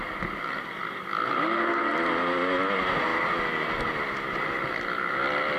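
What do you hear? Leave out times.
2014 Honda CRF250's single-cylinder four-stroke engine being ridden hard on a motocross track, revving up and dropping back again and again through throttle and gear changes.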